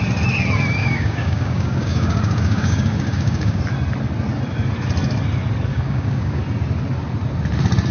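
Outdoor amusement-park ambience: a steady low rumble with faint distant voices.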